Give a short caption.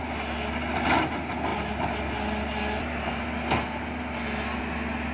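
JCB tracked excavator's diesel engine running steadily under load while it digs into an earth-and-rock hillside, with frequent irregular knocks and clunks as the bucket strikes soil and stone.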